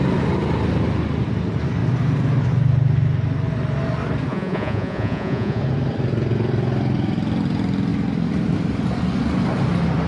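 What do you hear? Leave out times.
Motor vehicle engines running steadily, like road traffic, swelling and easing over the stretch.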